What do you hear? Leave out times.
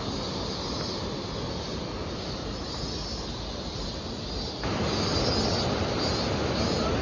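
Steady rushing of a mountain river in a forested gorge.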